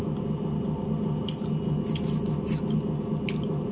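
A steady low machine hum, with a few light crackles and rustles as crispy fried chicken is handled on a paper towel.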